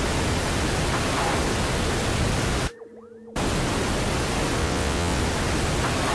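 Loud, steady hiss of a portable audio recorder's playback turned up to high gain, with a short drop just after two and a half seconds in. A faint voice-like sound, presented as an EVP saying "Goodbye", is buried in the hiss.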